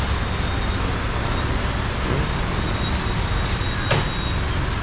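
Steady low mechanical rumble with a hiss, with a brief rub of a cloth wiped over a plastic engine cover about four seconds in.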